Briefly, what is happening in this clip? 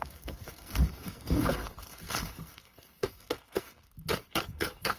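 Plastic-wrapped die-cast toy tractors being handled and lifted out of a cardboard box.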